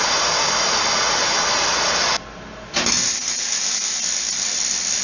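Handheld gas torch burning with a steady hiss as it preheats the steel axle truss, cutting off about two and a half seconds in. Half a second later a MIG welder runs a bead, a steady hissing noise brighter in the highs.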